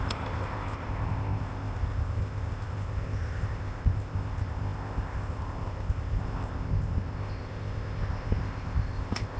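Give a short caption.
Steady road traffic noise, with a constant low wind rumble on the microphone from moving along the street.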